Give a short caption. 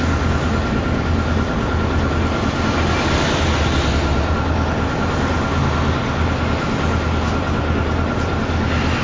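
Isuzu KC-LV380 bus's V8 diesel idling steadily while the bus stands still, heard inside the passenger cabin, with a faint steady high tone. A few vehicles pass outside, swelling and fading.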